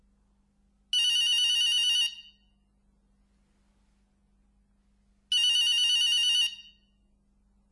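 A telephone ringing: two trilling rings, each a little over a second long, about four seconds apart, over a faint steady hum.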